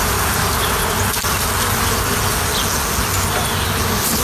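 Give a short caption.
Honeybee colony buzzing steadily from the opened hive, with bees flying close past. The bees are stirred up at the disturbance and "not happy".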